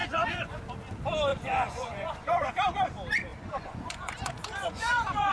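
Indistinct shouting from several voices at a distance, players calling to each other and spectators, with no clear words. The calls overlap in short bursts throughout.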